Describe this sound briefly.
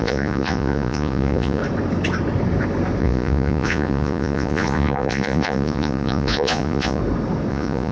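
JCB digger's diesel engine running steadily while its bucket digs out a tree root.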